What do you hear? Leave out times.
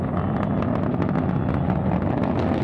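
Atlas V rocket's RD-180 engine heard in flight from a distance.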